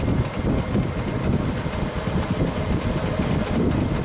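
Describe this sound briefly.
Consew 1206RB industrial walking-foot sewing machine running, a steady, fast mechanical clatter.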